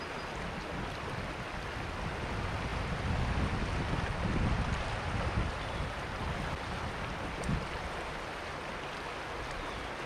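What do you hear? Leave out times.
River current rushing steadily over a shallow riffle beside the kayak.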